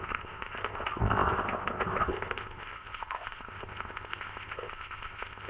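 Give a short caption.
Underwater sound picked up by a GoPro in its housing: a muffled, steady water hiss full of fine crackling clicks.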